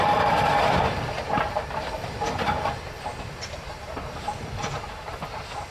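LNER K4 class 2-6-0 steam locomotive 61994 The Great Marquess working a train past and away. It is loud at first, drops sharply about half a second in and keeps fading, leaving faint clicks of the wheels over the rail joints.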